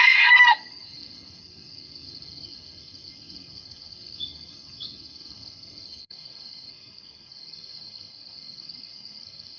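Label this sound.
rooster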